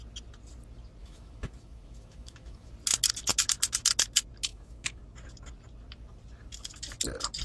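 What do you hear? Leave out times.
Hand screwdriver driving small screws into a plastic RC servo mount, heard as five short bursts of rapid clicking, with light clicks of parts being handled in between.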